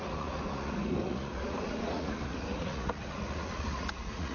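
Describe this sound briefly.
Cannondale Moterra electric mountain bike being ridden on a dirt trail: a steady rush of wind and tyre noise on a GoPro's microphone.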